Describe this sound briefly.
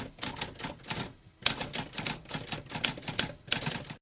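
Typewriter keys clattering in a rapid, uneven run of clicks.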